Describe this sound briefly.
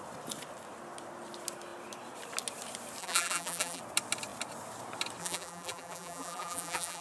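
Work-site ambience: a steady background noise with scattered light clicks and rattles of handling.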